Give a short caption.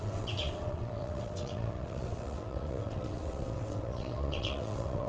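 A steady low machine hum with fixed tones, like outdoor air-conditioner units running.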